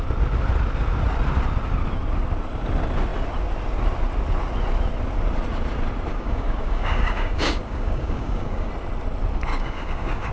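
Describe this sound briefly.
Yamaha XTZ 250 Lander's single-cylinder engine running steadily while being ridden, with wind and road rumble, heard through a microphone inside the rider's helmet.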